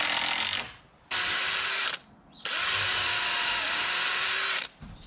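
Power drill driving screws into a wooden fence rail where it meets a post. It runs in three bursts: the first stops about a second in, a short one follows, then a longer one of about two seconds that ends near the end.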